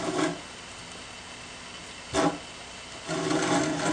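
Handling noise from a plastic Rainbow Loom on a wooden tabletop. There is a soft rub near the start, a single sharp knock a little past halfway, and a longer scraping rub near the end.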